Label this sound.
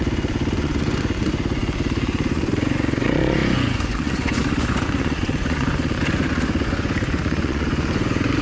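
motorcycle engine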